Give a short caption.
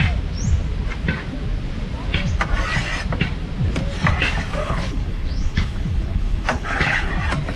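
A utensil scraping and tapping against the inside of a metal camping pot as food is stirred: irregular short scrapes and clinks, with a few brief squeaks, over a steady low rumble.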